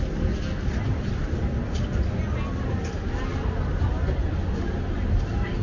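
Outdoor market ambience: passers-by talking in the background over a steady low rumble.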